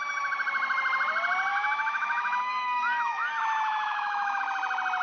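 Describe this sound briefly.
Several emergency vehicle sirens, fire trucks among them, sounding together as the vehicles pass.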